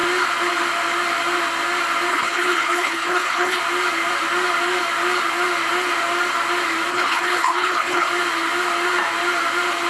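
Vitamix Pro 750 blender running on high speed, a steady, even motor whine as it purées cashews, almond milk and bell pepper into a liquid sauce.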